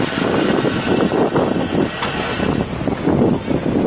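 Air hissing through a utility trailer's air-bag suspension, a loud steady hiss that cuts off suddenly about three seconds in.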